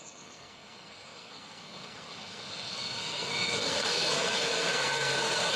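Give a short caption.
SBB electric commuter train approaching and passing close by.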